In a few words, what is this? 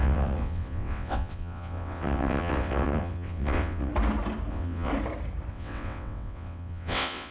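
impact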